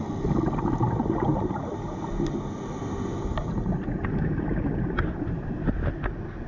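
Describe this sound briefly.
Underwater ambience on a scuba dive.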